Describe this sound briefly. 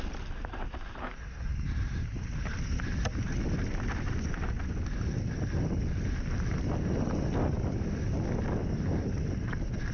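Electric mountain bike rolling fast down a dirt and stony singletrack: wind rumbling on the microphone, tyres crunching over gravel, and the bike rattling and knocking over bumps.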